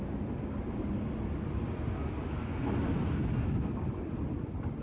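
Low, steady rumble of an R142 subway train still far off, approaching along the elevated track, swelling briefly about three seconds in.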